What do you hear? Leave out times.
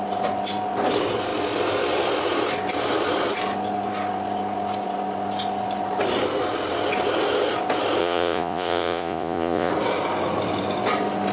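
Bench drill press motor running steadily while the bit cuts into a metal workpiece held in a vise.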